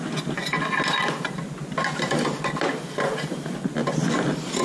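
Irregular clinks, knocks and scrapes of a stainless steel sheet-metal tap box and its hinged lid being handled and fitted against the wall, with a brief metallic ring about a second in.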